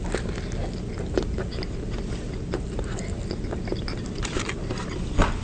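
A person biting into and chewing a deep-fried battered chicken ball, with faint crunches and scattered mouth clicks. It gets a little louder near the end.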